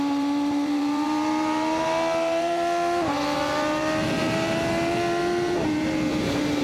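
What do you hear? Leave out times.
BMW S1000RR's inline-four sport-bike engine under hard throttle on track.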